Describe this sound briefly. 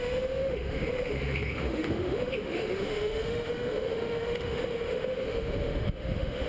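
Electric go-kart motor whining as the kart laps, its pitch climbing slowly with speed and dropping back several times, over a steady low rumble.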